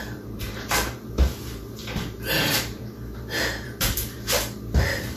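A woman breathing hard under exertion, with short forceful breaths about once a second, and two soft thuds, one about 1.5 seconds in and one near the end.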